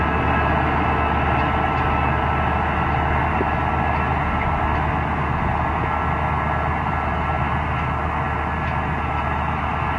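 New Holland T5060 tractor's diesel engine running steadily under load as it pulls a Lemken cultivator through stubble, a constant drone that fades slightly as the tractor moves away.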